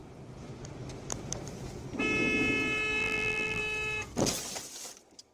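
A car horn held in one long blast of about two seconds, over engine and road noise. A single loud sharp knock follows right after the horn stops.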